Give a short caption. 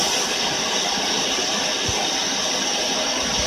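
Steady static hiss, like an untuned analogue TV, laid over the closing title card.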